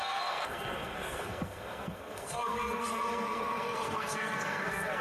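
Live basketball game sound in an indoor arena: players' voices and a basketball bouncing on the hardwood court, with two sharp knocks a little over a second in and held tones in the background.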